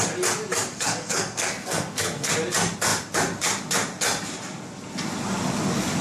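Two knives chopping rapidly into a pot of fried vegetables, about four quick strikes a second, stopping a little over three and a half seconds in. A steady hiss follows.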